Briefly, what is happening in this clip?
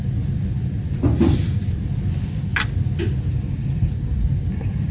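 Steady low background rumble.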